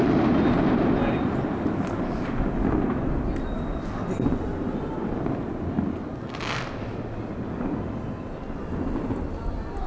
Sound effects > Other
Fuegos artificiales en la distancia. Grabado con Tascam DR-05X / Fireworks in the distance. Recorded with a Tascam DR-05X